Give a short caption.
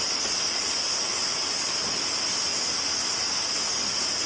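Night chorus of crickets and tree frogs from a phone recording played back.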